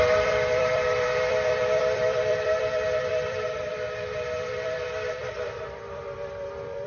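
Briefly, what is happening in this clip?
Narrow-gauge train cars rolling past, with a rhythmic clickety-clack of wheels over the rail joints and a low rumble.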